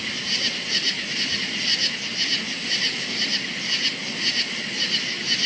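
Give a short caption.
A chorus of crickets chirping on a summer night, a dense run of fast, even pulses.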